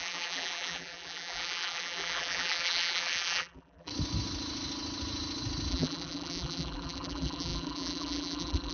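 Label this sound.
sandblaster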